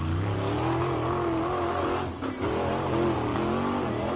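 Rock bouncer race buggy engine revving hard, its pitch wavering up and down with the throttle, with a brief dip about two and a half seconds in.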